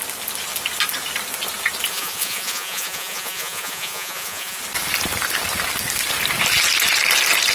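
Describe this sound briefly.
Rice dumplings frying in shallow oil in a wide black iron pan.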